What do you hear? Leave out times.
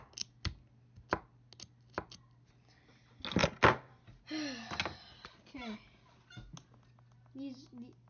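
Scattered sharp clicks and snips of hands cutting and tearing at a small speaker, over a steady low hum.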